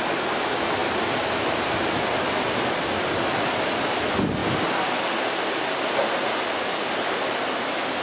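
Severe thunderstorm winds of about 70 mph with driving rain, heard as a steady rushing roar.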